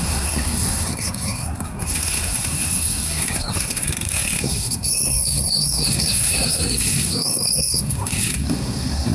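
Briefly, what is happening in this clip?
OneUp composite flat pedal squeaking as it is spun by hand on the crank.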